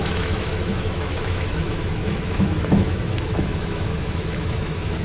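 Shrimp sizzling steadily in oil in a paella pan with frozen mixed vegetables, with a couple of faint spatula taps about halfway through.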